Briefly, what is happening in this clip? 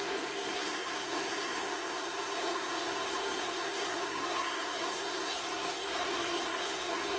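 Pulsed fibre laser cleaning aluminium moka pot parts.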